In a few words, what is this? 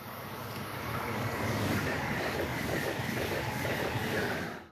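train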